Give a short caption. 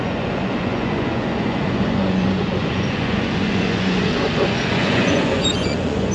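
Road traffic at a city intersection.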